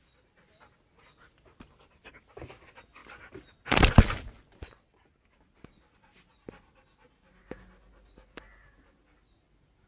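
Six-month-old Doberman puppy panting and sniffing. One loud, short blast of noise comes about four seconds in, and a few sharp clicks follow later.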